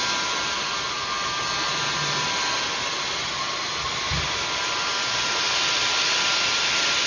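Electric heat gun running steadily: a continuous rush of blown hot air with a faint motor whine.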